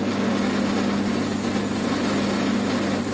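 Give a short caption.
Electric motor driving a Mellor lathe of about 1941 through belts and pulleys, running in back gear so the chuck turns very slowly with high torque.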